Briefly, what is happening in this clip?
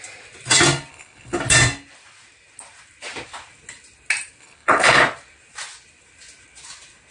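Kitchen tongs and utensils clinking and knocking against a stainless steel steamer basket and pots. There are a few distinct knocks.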